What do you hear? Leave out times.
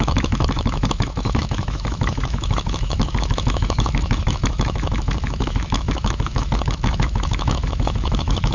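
Small motor running steadily, with a fast, even rattling clatter from the gearing as it turns the drum of a miniature DIY concrete mixer.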